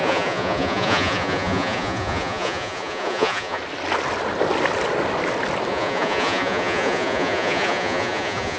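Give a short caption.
North Sea surf washing in over the shallows and lapping at the shoreline: a steady rush of water with a few brief small splashes.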